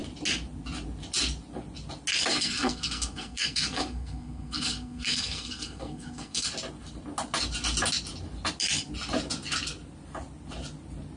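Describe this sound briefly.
Wooden chopsticks clicking and tapping against small dishes as beans are picked up and dropped: many light, irregular ticks with short gaps between them.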